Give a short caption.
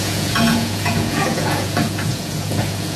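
Potato pancakes sizzling in hot vegetable oil in a non-stick frying pan, a steady hiss.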